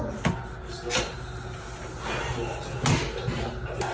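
Three sharp clacks of things knocking on a metal baking sheet as produce and a knife are moved about on it, the last clack the loudest, with faint handling noise between.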